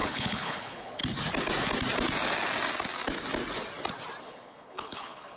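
Consumer aerial fireworks going off: a quick string of sharp bangs as shells burst overhead, with a dense crackle over the first three seconds and a last single bang about five seconds in.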